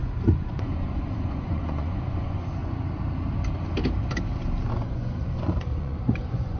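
Steady low rumble of a car in motion, heard from inside the cabin, with a few light clicks partway through.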